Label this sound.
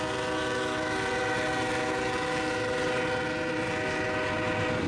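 train horn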